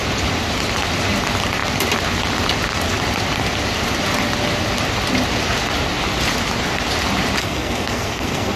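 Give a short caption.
Steady rain falling on a paved street, a fairly quiet even hiss.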